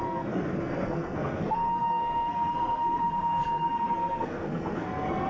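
Train whistle blowing long, steady blasts over the running noise of a moving train. One blast ends under half a second in and a second lasts from about two to nearly four and a half seconds in, followed by a two-note whistle near the end.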